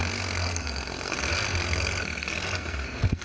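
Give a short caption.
Onboard sound of a dirt-track racing kart's modified Briggs & Stratton flathead engine running hard, revving up and down without a break, mixed with the engines of other karts racing close ahead.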